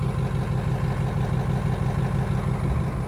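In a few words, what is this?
diesel engine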